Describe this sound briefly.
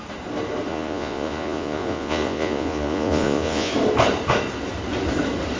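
Kintetsu limited express train running through the station, its wheels clattering over rail joints in a steady run of knocks.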